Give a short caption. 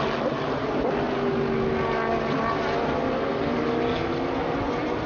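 Several GT race cars passing in a pack, their engines revving up and down through the gears so that many engine notes overlap, rising and falling in pitch.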